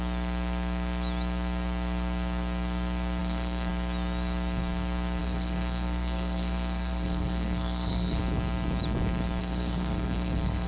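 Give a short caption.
Steady electrical mains hum from the nest camera's audio, with faint high wavering chirps throughout.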